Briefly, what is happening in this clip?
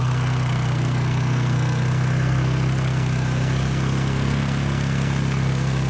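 All-terrain vehicle engine running steadily while being ridden.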